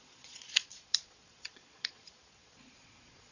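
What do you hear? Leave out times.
Paper stickers being handled, peeled and pressed onto planner pages: a handful of short, sharp clicks at uneven spacing with faint paper rustling between them.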